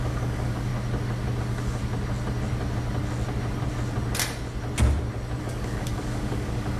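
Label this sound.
washing machine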